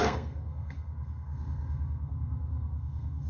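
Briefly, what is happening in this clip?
Scattered light clicks and knocks from handling thin wires and a white plastic X-ray exposure handswitch on a wooden workbench.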